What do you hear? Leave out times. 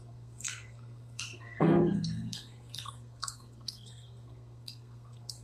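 Wet mouth clicks and smacks of someone eating water rice with mango curry by hand.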